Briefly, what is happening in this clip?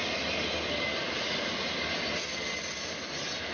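Norfolk Southern intermodal freight train rolling past, its cars making a loud, steady rolling noise on the rails.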